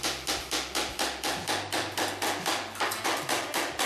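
Steel hammer driving a nail into the wooden base plate of a newel post, in rapid, even strikes about four a second.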